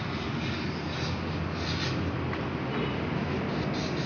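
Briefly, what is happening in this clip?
Steady rushing, rumbling noise of a catalytic-converter cleaning rig forcing pressurised flow from a hose through a choked Honda catalytic converter.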